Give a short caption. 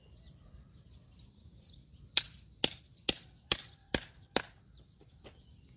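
A cleaver chopping through a large striped catfish.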